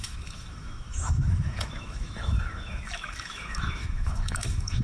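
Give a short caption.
Irregular knocks, bumps and rubbing from moving about in a plastic kayak while handling a caught sunfish, with small water sloshes and splashes against the hull.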